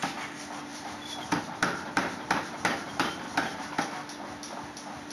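Power hammer forging a red-hot Damascus steel billet: a run of about eight heavy blows, roughly three a second, starting about a second in, over a steady hum.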